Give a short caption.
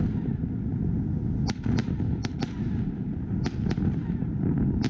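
Fireworks display.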